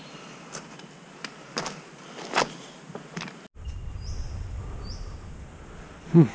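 Scattered clicks and knocks of footsteps and gear on creek rocks, with a couple of short bird chirps in the second half. The loudest sound is a single knock with a brief falling tone about six seconds in.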